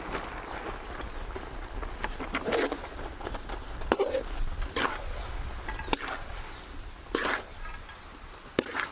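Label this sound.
spatula and wok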